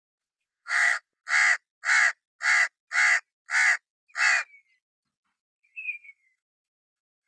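A crow cawing: a run of seven harsh caws about half a second in, evenly spaced at roughly two per second, then it stops.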